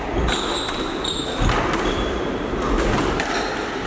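Squash rally: the ball struck by rackets and hitting the walls several times, sharp cracks a second or so apart, with shoes squeaking briefly and footsteps thudding on the wooden court floor.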